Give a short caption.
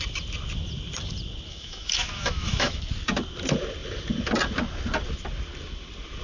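Steady low wind rumble on the microphone.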